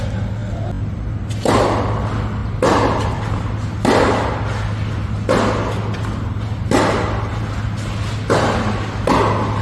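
Tennis balls struck back and forth with rackets in a rally: seven sharp pops, roughly one every second or so, each echoing in a large metal-roofed indoor hall, over a steady low hum.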